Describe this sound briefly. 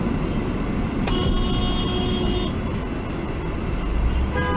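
Steady road and engine noise heard from inside a moving car.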